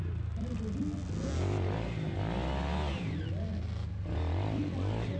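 Enduro dirt bike engines revving, their pitch rising and falling again and again as the throttle is worked.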